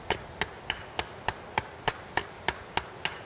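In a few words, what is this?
hatchet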